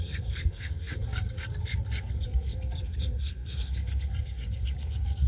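A chorus of short, rapidly repeated animal calls, about four or five a second, growing fainter toward the end, over a steady low rumble.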